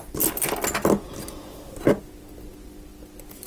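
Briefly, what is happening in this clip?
Small handling clicks and rustles from hands and metal tweezers working on a watch movement.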